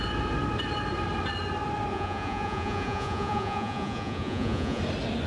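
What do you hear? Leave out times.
Diesel freight locomotive horn (CN ET44AC) sounding three blasts for a grade crossing.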